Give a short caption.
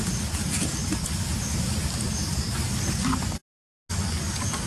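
Insects chirring steadily in the background over a low rumble, with scattered light clicks.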